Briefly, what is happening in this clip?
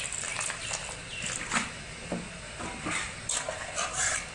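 A steel spatula stirs a watery potato curry in a metal kadai, scraping and knocking against the pan with a few sharp clinks. It opens with the brief tail of a loud hiss as water is poured into the hot pan, which cuts off at once.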